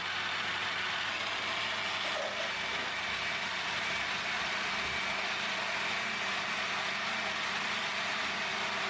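Countertop blender motor running steadily, blending boiled potatoes, eggs and milk into a thin liquid batter.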